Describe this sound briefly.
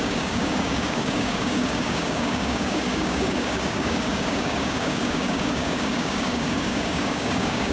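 Small waterfall pouring into a rock pool, with a shallow stream running over rocks in front: a steady, even rush of water.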